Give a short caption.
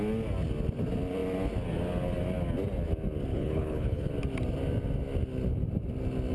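Dirt bike engine running under load on a trail ride, its pitch repeatedly climbing as it accelerates and falling back as the throttle is rolled off.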